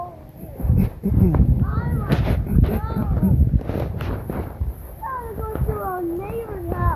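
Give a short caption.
Indistinct, wordless voice sounds coming on and off, over a steady low rumble.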